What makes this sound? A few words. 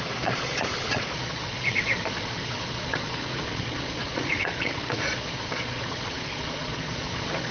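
cleaver chopping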